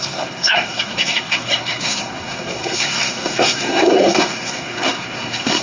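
Rough collie puppies playing. About a second in, one gives a short high yelp that falls quickly in pitch. Claws patter and click on the concrete floor, and a brief lower whine comes near four seconds.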